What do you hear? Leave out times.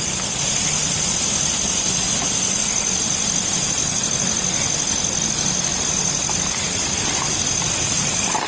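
Cast net being hauled in from a river.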